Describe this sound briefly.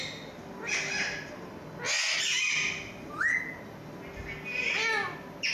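Ringneck parrots calling.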